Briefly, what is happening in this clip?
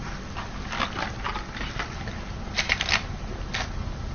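A person sipping soda through a straw from a paper cup: a few short sips and small clicks.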